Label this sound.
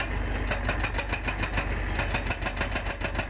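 diesel engine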